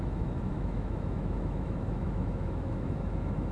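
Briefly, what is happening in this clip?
Jet airliner cabin noise in cruise flight.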